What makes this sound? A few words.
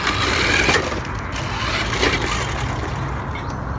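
RC truck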